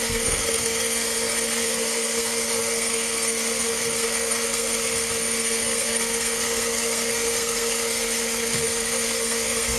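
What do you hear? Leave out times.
Personal blender's motor running at a steady pitch, blending a liquid fruit smoothie.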